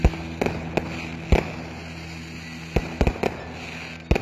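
Aerial fireworks bursting overhead: about eight sharp bangs at uneven intervals, some close together in a quick run, with a crackling haze between them.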